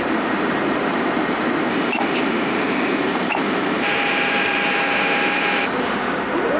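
Creality Ender-3 V2 3D printer: two short beeps from its control knob as the menu is worked, then a steady motor whine for about two seconds. Near the end a whine rises and falls in pitch as a stepper motor speeds up and slows down, over a steady hiss.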